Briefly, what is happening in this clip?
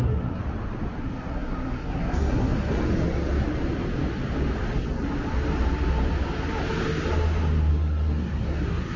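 Street traffic: motor vehicles running and passing close by in a steady loud rumble.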